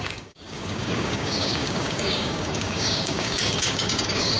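Glittery clear slime, mixed with eyeshadow, being squeezed and stretched by hand: soft sticky squishing with small sharp clicks and pops, clustered most thickly about three to four seconds in. The sound drops out briefly about half a second in.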